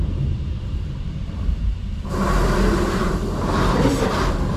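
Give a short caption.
Car wash running over a van, heard from inside the cab.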